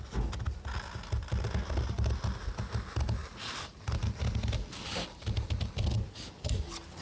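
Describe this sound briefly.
Scissors snipping through a stiff white pattern sheet along a curved chalk line, in a run of short, repeated crunching cuts.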